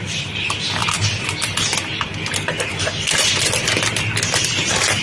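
Light clicks and taps of a metal springform cake pan and its non-stick base being handled on a wire cooling rack as the pan is taken off an upturned sponge cake. A short rustle of baking paper comes near the end as the base lifts away.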